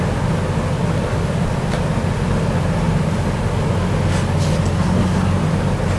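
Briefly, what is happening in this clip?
A steady low mechanical hum.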